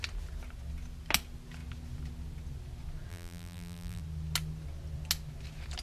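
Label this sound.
pistol handling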